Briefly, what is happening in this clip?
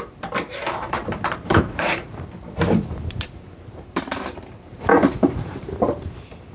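Round rasp filing the wood of a door's spindle hole, enlarging it so it lines up with a new mortise lock body.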